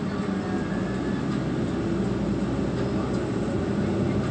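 Steady engine and road noise heard from inside a moving vehicle's cabin, a low rumble, with a faint regular high ticking about two to three times a second.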